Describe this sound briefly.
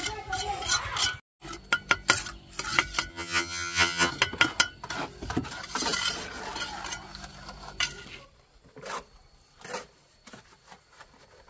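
Masonry hand-tool work.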